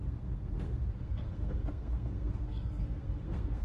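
Steady low rumble of a moving Metra commuter train heard inside a passenger car, with a faint steady hum from about a second in and a few light knocks.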